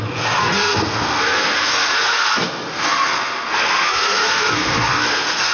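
RC monster truck's motor and drivetrain whining as it is throttled up and down, the pitch rising and falling several times, with tyre noise and a few knocks from ramp landings.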